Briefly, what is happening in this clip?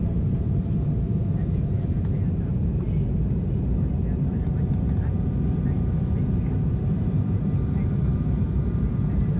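Steady, loud engine and airflow noise of a jet airliner in flight, heard from inside the cabin, with faint steady whining tones over the low rumble.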